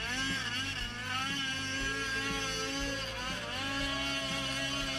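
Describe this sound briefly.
Polaris snowmobile engine running hard as the sled skims across open water, its pitch wavering up and down as the revs rise and fall.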